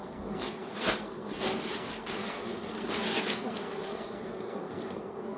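Soft rustling of a cotton saree being handled and unfolded, with a couple of brief rustles about one and three seconds in, over a faint steady hum.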